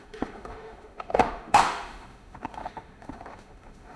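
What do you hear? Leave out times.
Cheek pad of an open-face motorcycle helmet being pulled out by hand: padding and fabric rustle.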